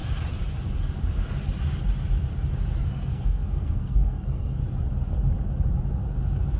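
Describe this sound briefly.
Steady low rumble of a car's tyres and engine heard from inside the cabin while driving slowly.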